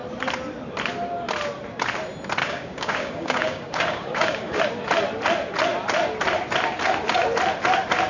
De Weteringschans, Amsterdam, Nederland - Spanish soccer fans (WC2010)
Spanish soccer fans watching the game (in café’s around the square) between Spain and Paraguay in the 2010 World Cup. This recording was made around the 58th minute were there several penalties in a row.
Zoom H2 internal mics.
Amsterdam, Netherlands, 3 July, 19:27